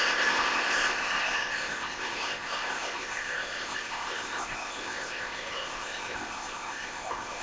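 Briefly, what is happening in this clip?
Handheld gas torch flame hissing steadily while it heats an aluminium compressor wheel at its hub, so the aluminium expands and frees it from the steel shaft.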